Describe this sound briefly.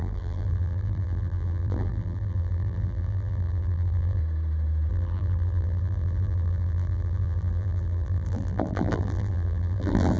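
Front-loader garbage truck's diesel engine idling steadily.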